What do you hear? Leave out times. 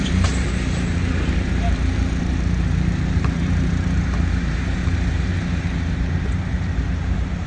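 Steady low rumble of traffic noise under a pickup basketball game, with scattered short knocks of the basketball bouncing on the court and faint players' voices.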